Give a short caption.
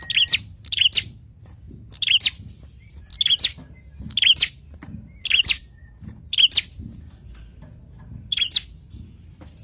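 Caged prenjak songbird calling.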